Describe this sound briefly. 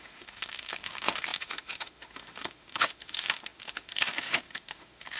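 Thin clear plastic packaging crinkling and crackling as hands pull small toy accessories out of it, with scattered sharp clicks of the plastic.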